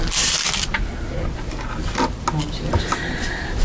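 Gloved hands handling a capped syringe as it goes into a sharps container: a brief rustle about half a second in, then a few light plastic clicks.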